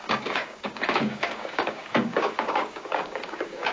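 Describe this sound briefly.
A doctor's instrument case being opened and its contents handled.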